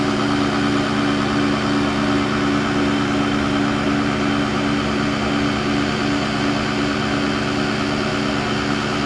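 Engine lathe running steadily under power, its insert tool taking an interrupted facing cut across a metal raised-face flange broken by a bolt circle. A steady drone with a low hum throughout.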